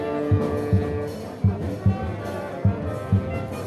Rue Wenceslas Riviere, Réunion - ORCHESTRE WAKI BAND CILAOS
ORCHESTRE WAKI BAND CILAOS lors du buffet de la remise de l'écharpe du Maire